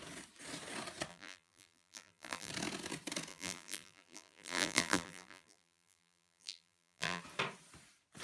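Packing tape on a cardboard shipping box being slit and torn, and the cardboard flaps pulled open: four bursts of ripping and scraping with short pauses between them, the loudest, with a few sharp cracks, about four and a half seconds in.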